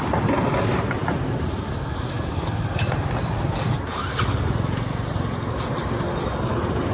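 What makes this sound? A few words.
knocking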